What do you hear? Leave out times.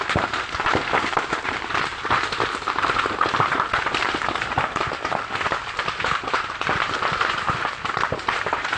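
A fire burning through dry grass and brushwood, crackling and popping densely and without a break.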